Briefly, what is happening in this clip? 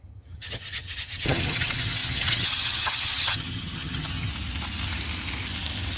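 Fish fillets frying in oil in a pan on a portable gas-canister stove.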